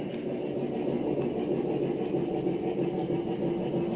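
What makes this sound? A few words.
model train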